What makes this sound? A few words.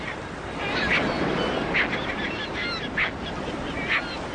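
gull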